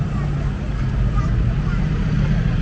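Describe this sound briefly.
Busy city street traffic.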